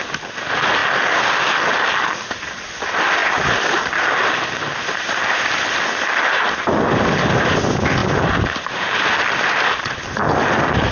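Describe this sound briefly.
Wind buffeting the microphone and skis scraping over groomed, packed snow on a fast downhill run.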